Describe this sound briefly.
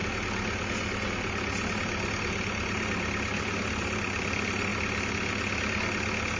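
Diesel engine of a Manitou TLB 844S backhoe loader running steadily while its backhoe arm digs.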